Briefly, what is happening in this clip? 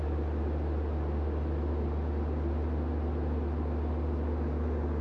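Broad-gauge express train coaches rolling past close by, with a steady rumble and wheels clacking over rail joints, mostly in quick pairs.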